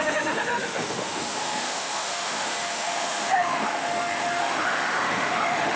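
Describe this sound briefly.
Steady rushing of wind on the microphone high up on a Ferris wheel, mixed with indistinct far-off voices from the amusement rides below.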